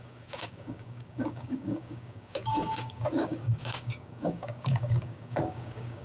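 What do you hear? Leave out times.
Scattered computer mouse clicks and keyboard taps close to the microphone, irregular and unhurried, over a low steady hum.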